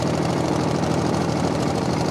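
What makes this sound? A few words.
tractor engine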